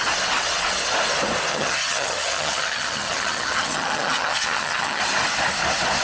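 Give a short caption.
Pressure washer jet spraying water onto a car's bodywork.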